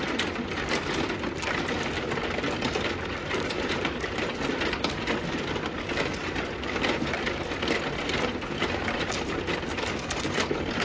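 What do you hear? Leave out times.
Plastic mahjong tiles clacking against each other and the felt as they are drawn and discarded, over a continuous dense rattle from the automatic mahjong table's shuffling mechanism.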